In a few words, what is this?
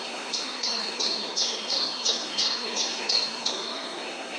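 bird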